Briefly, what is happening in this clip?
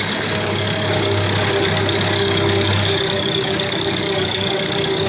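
An old farm tractor's engine running steadily under way, heard from the driver's seat, with a low, even hum.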